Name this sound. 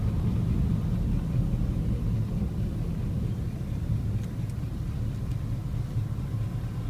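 car engine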